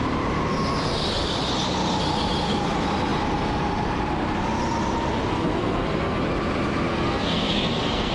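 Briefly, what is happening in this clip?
Electric racing kart's motor whining, its pitch rising and falling as the kart speeds up and slows, with tyres squealing briefly several times through the corners.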